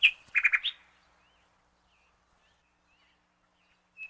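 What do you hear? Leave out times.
A songbird singing.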